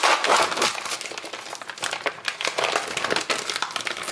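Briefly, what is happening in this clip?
Thin clear plastic packaging of frozen sausage patties crinkling and crackling as hands peel it open and pull the patties out, a dense, irregular run of crackles.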